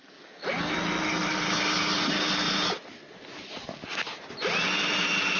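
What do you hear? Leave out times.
Cordless drill running in two long, steady bursts.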